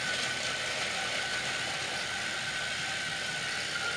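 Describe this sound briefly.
Battery-powered Trackmaster toy train motors whirring steadily as several engines run over plastic track, with a thin steady whine over the rattle.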